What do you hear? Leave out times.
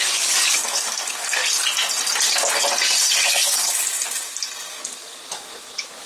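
Ricotta hand pies frying in hot oil in a small saucepan.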